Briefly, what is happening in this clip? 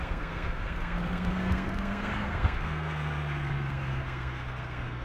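BMW M5's twin-turbo V8 driving along, its engine note rising slowly.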